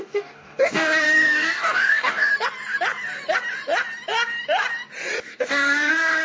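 Laughter, going into a run of short ha-ha bursts about two or three a second.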